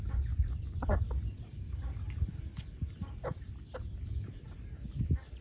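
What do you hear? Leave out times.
Chickens clucking in short, scattered calls while they forage, over a steady low rumble.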